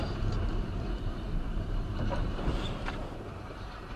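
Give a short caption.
Wet-road tyre and engine noise inside a moving car, with the windshield wiper sweeping the glass.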